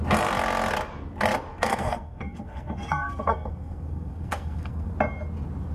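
Cordless power tool with a 13 mm socket running briefly, undoing a bolt under the car, followed by several sharp metal knocks and a few short ringing clinks of tools and parts.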